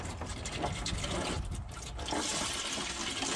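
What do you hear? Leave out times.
Engine coolant draining from a 2002 Subaru Outback in a thin stream into a plastic drain pan: a steady trickle and splash of liquid.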